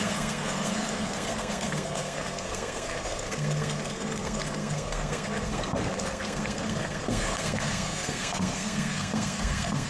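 Ground beef and tomato sauce bubbling gently in a frying pan, a faint steady sizzle over a low hum, with coconut milk just poured in. A few light ticks come later, and a wooden spoon starts stirring near the end.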